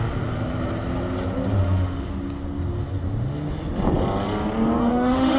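Race car engine heard from trackside, running low at first, then accelerating with a rising engine note over the last two seconds.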